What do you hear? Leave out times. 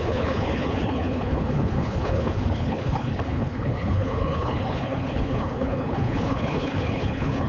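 Intermodal freight cars, double-stack well cars and trailer cars, rolling past close by: a steady rumble and clatter of steel wheels on rail, clicking over the joints. A thin steady ringing from the wheels runs through it.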